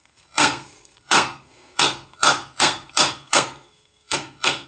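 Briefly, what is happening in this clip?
Hand hammer striking red-hot iron over a hardy cutter set in the anvil, irregular blows with short pauses, cutting off the unwanted bar stock.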